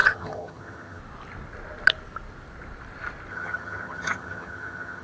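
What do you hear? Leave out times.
Muffled water sound from a camera held underwater in shallow sea.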